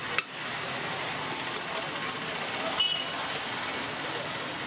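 Steady roadside traffic noise, with one sharp click about half a second in.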